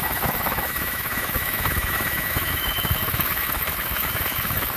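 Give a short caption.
Loud, steady engine and airflow noise of an aircraft in flight, heard from inside its cabin, with faint steady whines over the noise.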